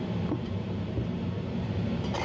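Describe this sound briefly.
Kitchen utensils and dishes being handled: a couple of light knocks.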